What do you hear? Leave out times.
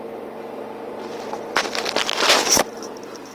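Handling noise from a phone being picked up.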